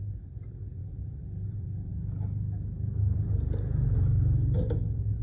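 Steady low electrical hum, with a few light metallic clicks and knocks from a screwdriver and hands on the open inverter's sheet-metal chassis, the loudest a pair of clicks about four and a half seconds in.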